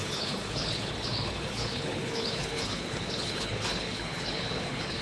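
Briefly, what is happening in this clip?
A small bird chirping repeatedly in short, high, falling chirps, over a steady low rumble of outdoor background noise.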